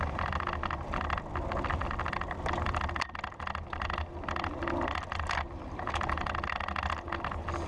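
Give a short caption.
Ride noise of a bicycle on rough, patched city asphalt, picked up by a camera on the bike: a steady low rumble with frequent rattling knocks as the bike jolts over the bumps, and street traffic around it.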